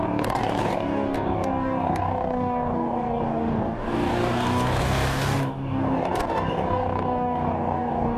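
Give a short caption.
Mercedes-AMG C63 Black Series' 6.2-litre V8 pulling along on the road at moderate revs, the engine note sagging slowly and picking up again with the throttle.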